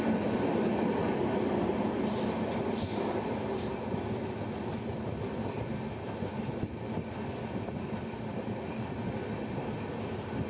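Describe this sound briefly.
Running noise of an Indian Railways train heard from aboard at speed: a steady rumble of wheels on rail, with a few faint clicks.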